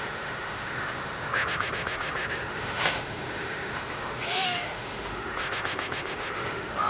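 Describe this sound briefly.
Cats meowing, several short high calls late on.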